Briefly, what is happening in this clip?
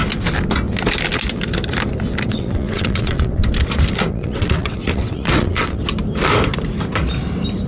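Irregular knocks, clatter and scraping from roofing tools and materials being handled.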